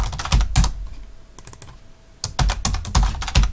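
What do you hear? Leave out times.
Typing on a computer keyboard: two quick runs of keystrokes with a short pause between them.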